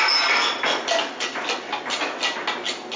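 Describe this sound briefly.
A sheet of 1/4-inch steel plate being scooted into place across a plasma table's slats: steel scraping and clanking in a run of knocks.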